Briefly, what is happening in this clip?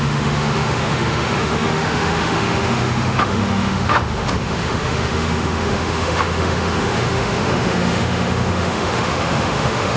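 Yamaha 150 outboard motor idling steadily while the boat is eased along at low speed.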